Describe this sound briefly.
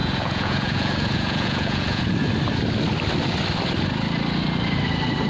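Steady wind buffeting the microphone over a low motor drone.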